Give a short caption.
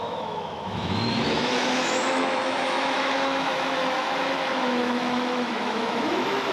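Competition pulling tractor engines running at full power, loud, with the engine note bending up and down.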